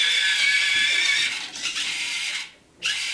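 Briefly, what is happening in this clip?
Continuous-rotation hobby servos driving a small RC car, a steady high-pitched gear-motor whine that glides up in pitch each time they start.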